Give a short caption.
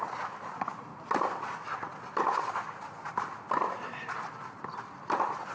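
Tennis ball struck back and forth with racquets in a rally on a clay court.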